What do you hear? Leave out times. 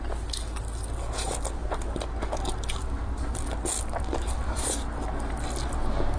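Close-miked chewing and biting of braised squid, with sharp wet mouth clicks and smacks scattered throughout. A steady low hum runs underneath.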